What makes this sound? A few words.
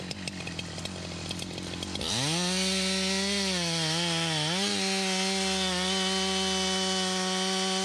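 chainsaw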